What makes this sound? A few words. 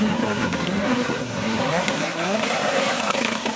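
car engine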